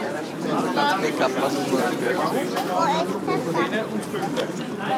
naschmarkt, vienna, austria - saturday, afternoon, walk